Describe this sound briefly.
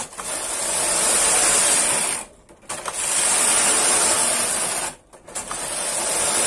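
Carriage of a domestic punch-card knitting machine pushed back and forth across the metal needle bed, knitting row after row of a patterned lace-and-tuck fabric.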